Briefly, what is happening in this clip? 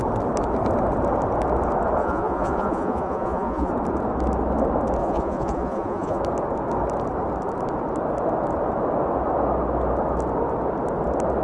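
Steady rushing wind noise on the microphone over a snowfield, with a low rumble and scattered small irregular ticks and crackles.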